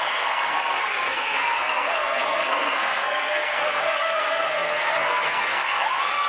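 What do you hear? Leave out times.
Audience applauding steadily, with voices cheering over the clapping.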